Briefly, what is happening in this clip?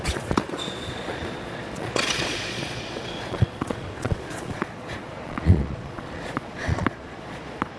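Tennis rally on an indoor hard court: sharp pops of balls struck by rackets and bouncing, at irregular intervals.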